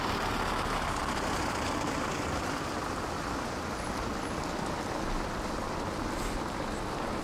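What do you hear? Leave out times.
City street traffic with vehicles passing.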